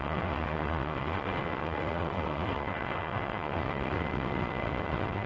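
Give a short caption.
Boeing 737-800's CFM56 jet engines running as the airliner rolls along the runway.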